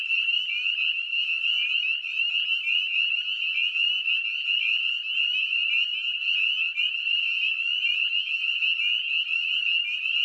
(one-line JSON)
{"title": "Roy H. Park Preserve. Finger Lakes Land Trust - Spring Peepers (Pseudacris crucifer)", "date": "2021-04-08 21:00:00", "description": "Spring Peepers (Pseudacris crucifer) recorded in wetland marsh.\nSennheiser MKH 8040 stereo pair on stands, 1.5 metre spread.", "latitude": "42.43", "longitude": "-76.32", "altitude": "433", "timezone": "America/New_York"}